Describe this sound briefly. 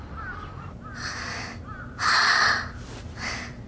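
Crows cawing: a run of harsh caws.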